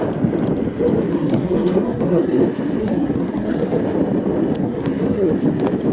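Currie Lashout electric scooter, overvolted from 24 to 36 volts, riding at speed on pavement: a steady mechanical rattle from the drive and tyres under wind on the microphone, with a few sharp clicks.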